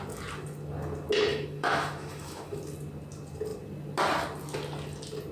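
Spoon and plate knocking against a blender jar as bael fruit pulp is scraped in: four sharp knocks, the first right at the start and the last about two-thirds of the way through.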